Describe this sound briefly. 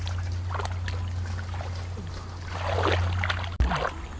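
Shallow river running steadily over rocks.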